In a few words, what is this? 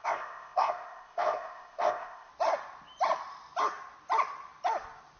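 dog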